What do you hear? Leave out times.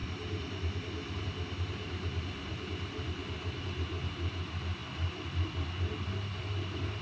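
FLSUN Q5 delta 3D printer running while printing a PLA part: a steady mechanical hum and whir of its stepper motors and fans, with a faint higher whine over it.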